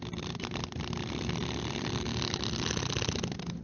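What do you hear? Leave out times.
A cicada held between fingers buzzing.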